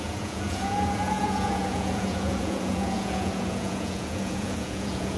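Steady low rumble and hum of room ambience, with a constant droning tone underneath.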